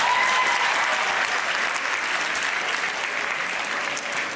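Audience applauding: a sudden burst of clapping that starts all at once and eases off slightly near the end.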